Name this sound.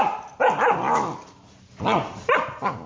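door stop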